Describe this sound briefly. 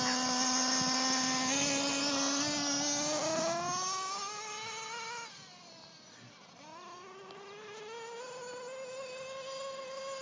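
Gas-powered RC truck's small two-stroke engine buzzing, holding a steady pitch at times and revving up and down.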